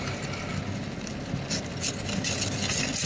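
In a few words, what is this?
hamster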